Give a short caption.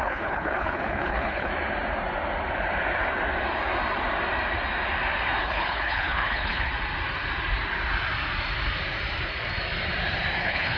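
Boeing C-17 Globemaster III's four Pratt & Whitney F117 turbofans on final approach.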